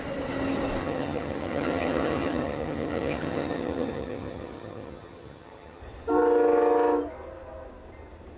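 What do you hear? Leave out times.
Amtrak California Zephyr passing close by behind a GE Genesis diesel locomotive.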